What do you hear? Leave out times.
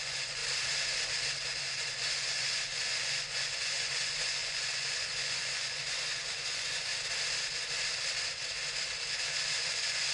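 Steady wind and road noise with a low engine hum from a motorcycle cruising at an even speed, as picked up by a mounted action camera.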